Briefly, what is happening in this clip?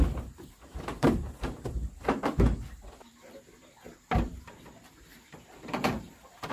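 Bare footsteps climbing wooden stair treads and crossing a plank floor: a run of irregular knocks on the boards.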